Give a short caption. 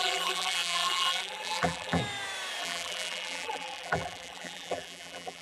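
Electric hand planer running and cutting timber, its motor whine slowly dropping in pitch under load.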